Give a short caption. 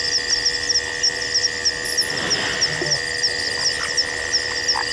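Night chorus of frogs.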